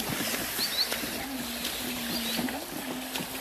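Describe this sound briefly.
Motor and jet pump of a Thrasher RC jetboat, whining at full run. The pitch dips and rises again and again as the throttle is worked.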